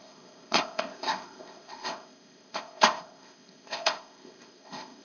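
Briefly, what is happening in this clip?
Metal dent-repair rod scraping and clinking inside a motorcycle's steel fuel tank as it is worked in through the petcock opening and levered against the dent from behind.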